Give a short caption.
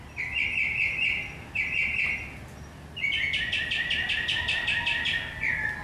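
A songbird singing close by in phrases of fast repeated chirps, ending in a few falling notes, over faint background birdsong.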